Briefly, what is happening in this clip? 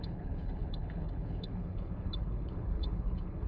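Car cabin noise while driving: a steady low rumble of engine and tyres.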